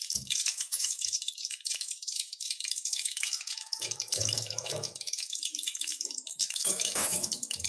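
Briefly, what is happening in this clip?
Ghee heating in an aluminium kadai, crackling and spitting steadily as it melts.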